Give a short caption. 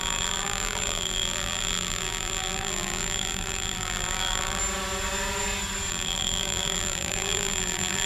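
Micro quadcopter's RC Tiger brushless motors and carbon fiber props buzzing in flight, the pitch wavering up and down as the throttle changes.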